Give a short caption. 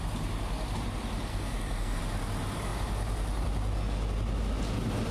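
Class 43 HST power car's diesel engine running as the train draws slowly into the platform, a steady low drone with wheel and rail rumble.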